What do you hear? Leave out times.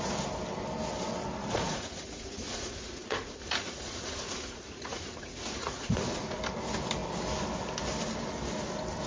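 Gloved hands tossing and squeezing rice paper salad in a foil pan: a continuous crinkling rustle of thin plastic gloves and dry shredded rice paper, with scattered sharper crackles and clicks.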